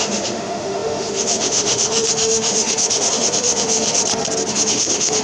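Colored pencil scratching quickly back and forth across notebook paper laid over a leaf, shading a leaf rubbing. The strokes slacken briefly about half a second in, then carry on in a fast even rhythm.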